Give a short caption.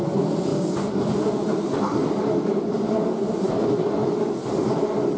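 Keihan 1000 series electric train pulling away.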